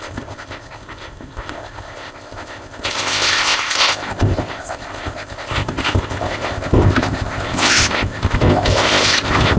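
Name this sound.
writing and typing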